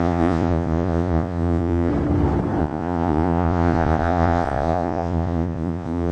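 City street traffic: car engines running and passing, with a car going by about four and a half seconds in, over wind rumbling on the microphone.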